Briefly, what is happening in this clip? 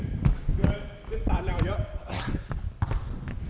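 Basketball dribbled on a hardwood gym floor: many sharp bounces scattered throughout, mixed with voices.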